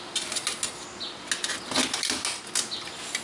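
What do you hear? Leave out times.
Sheet-metal clinks and rattles as a screwdriver pries open a perforated metal shield box from a CRT monitor's circuit board: a string of irregular sharp knocks.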